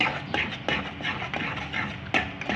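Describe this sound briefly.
Metal spatula scraping and knocking against a pan in quick, repeated strokes while eggs are scrambled, over a steady frying sizzle.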